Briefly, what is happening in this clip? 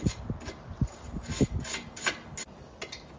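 A small metal hand tool scraping and clicking against the aluminum frame of a sliding glass door at its bottom corner.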